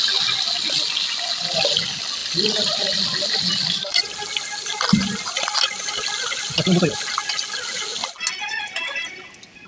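Fish steaks frying in hot oil in a steel kadai: a steady sizzle with a few sharp clinks of a metal spoon against the pan. The sizzle cuts off suddenly near the end.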